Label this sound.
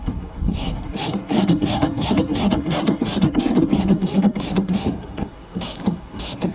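ratchet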